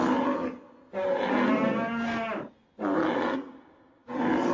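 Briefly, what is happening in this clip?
Cattle mooing, several long calls one after another with short pauses between them.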